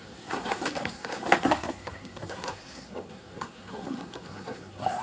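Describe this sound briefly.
Plastic wrapping crinkling and a cardboard box rustling as it is unwrapped and pried open, with scattered taps and a few sharp clicks. The lid is stuck and hard to open.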